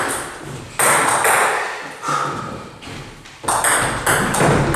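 Table tennis ball clicking off bats and the table in a rally, each hit ringing on briefly in the hall. A few hits come about a second apart, then a quick run of hits about three a second from about three and a half seconds in.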